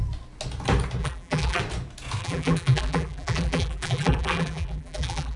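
Typing on a computer keyboard: a run of quick, irregular key clicks, several a second.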